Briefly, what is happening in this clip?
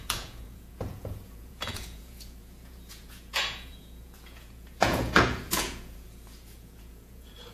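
Irregular metal clanks and knocks from a steel hand tool worked against a cast-iron lathe compound held in a vise, as its stuck feed screw is worked loose.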